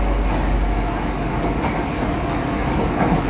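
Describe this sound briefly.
Running sound inside a Yokohama Municipal Subway 3000S-type train car: steady wheel-and-rail rumble with scattered clicks from the track.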